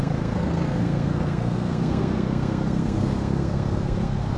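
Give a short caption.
Racing kart engine running hard, its revs falling into the corners and picking up again on the exits, heard from the driver's seat with wind rush over a helmet-mounted camera.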